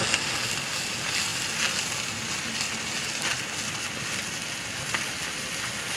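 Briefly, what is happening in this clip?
Freshly lit charcoal and apple- and cherry-wood chunks burning with open flames in a Santa Maria grill's firebox: a steady rushing sound with a few sharp crackles and pops.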